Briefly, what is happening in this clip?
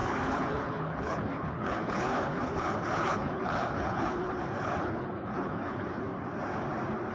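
Grave Digger monster truck's supercharged engine revving hard and loud during a freestyle run.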